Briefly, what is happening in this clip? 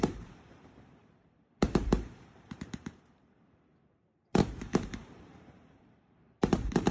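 A 1.2-inch, 168-shot fireworks cake firing.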